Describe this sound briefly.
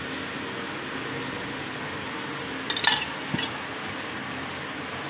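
Wire balloon whisk mixing flour into batter in a plastic bowl.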